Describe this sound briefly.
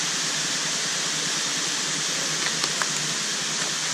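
Steady rushing of water from small waterfall cascades, with a few faint taps and clicks over it.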